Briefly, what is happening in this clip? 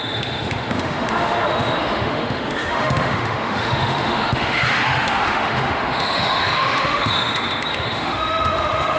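Indoor volleyball rally: the ball being hit.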